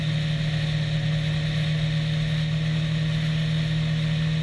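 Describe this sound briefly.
Motorcycle engine running at steady cruising speed, with wind and road noise rushing past.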